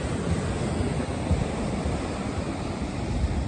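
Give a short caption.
Ocean surf breaking and washing over a rocky beach, a steady rush of waves, with wind buffeting the microphone.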